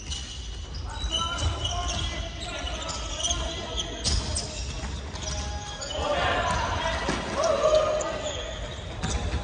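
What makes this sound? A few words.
ball bouncing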